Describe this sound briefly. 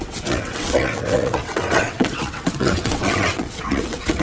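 A dog running and sliding about on a snow-dusted wooden deck: frequent clicks and scuffs of its paws on the boards, with the dog's panting and a few short pitched sounds.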